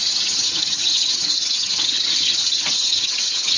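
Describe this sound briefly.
Tap water running steadily into a sink, with hands rinsing under the stream.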